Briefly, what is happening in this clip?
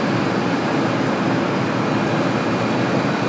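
Steady hum and rumble of a subway train and station.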